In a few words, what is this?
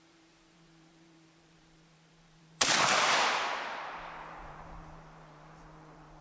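shotgun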